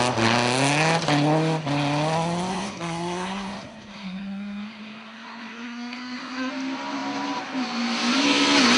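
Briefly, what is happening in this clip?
Rally cars racing past one after another at full throttle, engines revving hard, the pitch climbing and dropping at each gear change.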